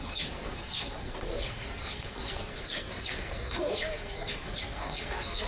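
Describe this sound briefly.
Birds chirping throughout in quick, short, downward-sliding chirps.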